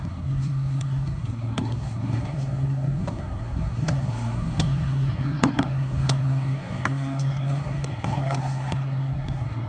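Steady low hum of a running motor, with scattered light clicks and taps over it.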